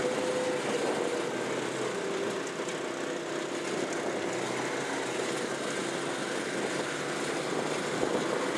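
Utility vehicle's small engine running steadily as it drives slowly across a soft, wet field, heard from the open driver's seat, with a constant hissing noise over it.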